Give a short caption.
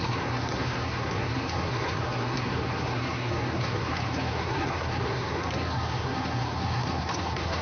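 Steady low motor hum that does not change, with a few light clicks of a plastic spatula against a non-stick frying pan and a glass bowl as fried pork cubes are moved.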